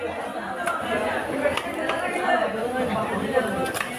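Indistinct chatter of several voices, with a couple of short sharp knocks in the second half.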